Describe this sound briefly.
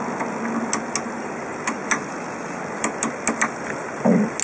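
Push-button function switches on the front panel of a Technics SH-8020 graphic equalizer clicking as they are pressed and released.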